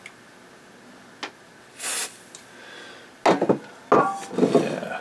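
A short hiss of freeze spray from an aerosol can through its extension straw, about two seconds in, used to chill a suspect transistor on the amplifier board. Then two sharp knocks and some lighter clatter as the can is handled and set down on the bench.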